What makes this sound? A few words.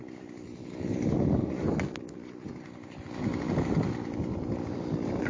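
chainsaw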